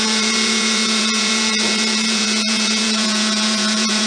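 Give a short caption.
Electric fuel pump switched on and running steadily with an even electric whine, pressurizing the fuel system so the lines can be checked for leaks before the first start.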